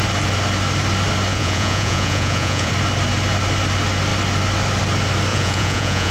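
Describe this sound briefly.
A steady low mechanical hum, unchanging, with no other events: the room's background noise.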